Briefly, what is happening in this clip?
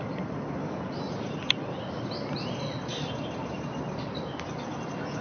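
Small birds chirping and trilling from the reeds over a steady low hiss of outdoor background noise.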